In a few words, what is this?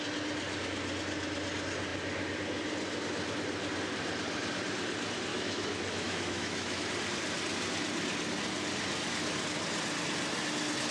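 freight train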